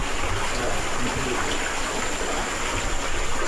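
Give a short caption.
Small rocky creek running steadily.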